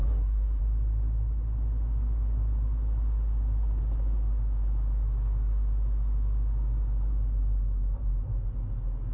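MG TF sports car's engine and exhaust running steadily as it drives, heard from inside the open cabin with the roof down: a deep, even drone.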